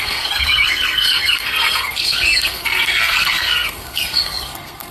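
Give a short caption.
A flock of rose-ringed (Indian ring-necked) parakeets chattering, with many short chirps and calls overlapping.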